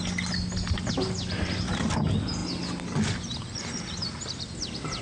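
Birds chirping in the background, many quick descending chirps, over a steady low hum. A few brief knocks come about one and a half and two and a half seconds in.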